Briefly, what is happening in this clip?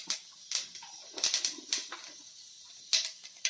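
Mustard and fenugreek seeds popping and spluttering in hot oil in a wok, the tempering stage of a curry.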